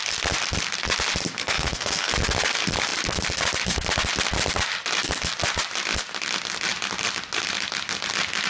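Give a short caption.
Ground firework fountain crackling.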